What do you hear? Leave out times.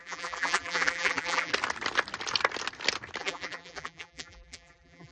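A crowd clapping.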